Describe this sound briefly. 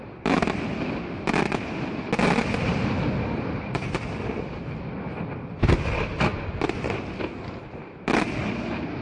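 A professional aerial fireworks display: shells going off in rapid succession, many sharp bangs over a continuous rumble and crackle of bursts.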